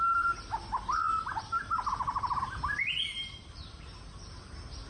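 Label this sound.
birds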